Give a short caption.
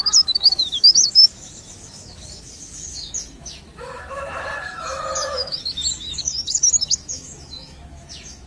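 Caged leaf warbler (cikrak daun, kept as 'pare pare') singing.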